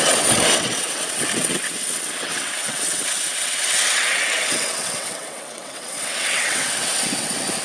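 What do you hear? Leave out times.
Radio-controlled model airplane motors whining in flight, with a thin high steady tone over the engine sound.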